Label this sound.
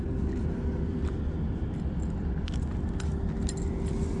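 fishing tackle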